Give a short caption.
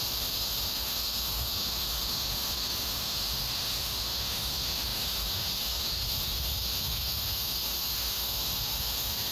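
Steady chorus of summer insects buzzing in two high pitches, one high and one much higher, without a break.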